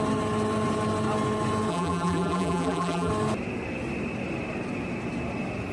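Plastic pelletizing line machinery running with a steady, multi-toned hum. About halfway through the hum stops abruptly and a quieter, different steady machine drone with a thin high tone takes over.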